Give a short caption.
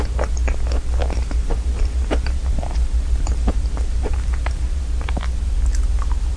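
Close-up eating of a chocolate-coated Tim Tam biscuit: crisp crunching bites and chewing.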